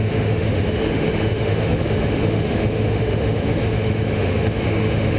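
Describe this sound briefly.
Rotax 912 flat-four aero engine fed by an Aeroinjector, running steadily at takeoff and climb power with the propeller, heard from inside the light aircraft's cockpit as a constant drone.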